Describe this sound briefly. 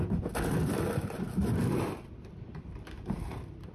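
Slime being handled and mixed by hand with its plastic piping bags and balloons.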